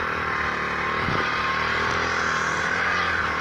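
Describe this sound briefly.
Small single-cylinder motorbike engine running steadily while the bike is ridden.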